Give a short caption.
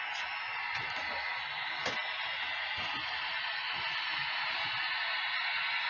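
HO-scale model diesel locomotives pulling a long freight train around a helix: a steady running hiss of motors and metal wheels on rail, growing gradually louder as the train nears.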